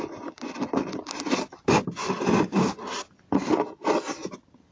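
Scraping and rubbing handling noises in a series of bursts, each half a second to a second long, stopping shortly before the end.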